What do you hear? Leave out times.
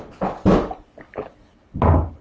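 A few irregular thumps and sharp clicks: handling noise at a desk and a computer mouse being clicked.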